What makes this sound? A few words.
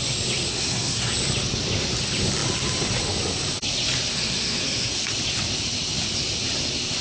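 rustling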